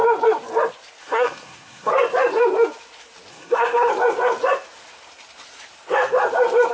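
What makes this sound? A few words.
dog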